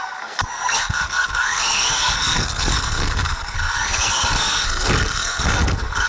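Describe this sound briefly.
On-board sound of a racing RC car: its motor and gears whine, rising in pitch several times as it accelerates, over a loud rattling rumble from the chassis and tyres on the track.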